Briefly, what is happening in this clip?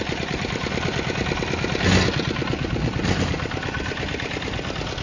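Small stationary single-cylinder diesel engine running steadily, belt-driving a sugarcane juice crusher whose rollers are squeezing cane.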